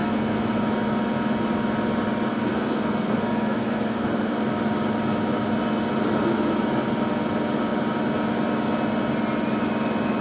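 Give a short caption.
Dörries Scharmann CNC floor boring and milling machine running as its large T-slotted rotary table turns slowly.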